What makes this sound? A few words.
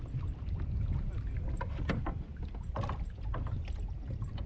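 kayak paddle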